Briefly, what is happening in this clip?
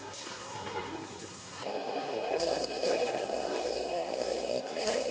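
Steel scraping and clattering against a steel vessel head as the fresh stick weld around a nozzle is cleaned.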